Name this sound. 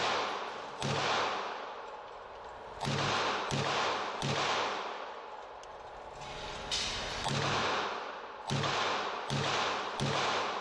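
pistol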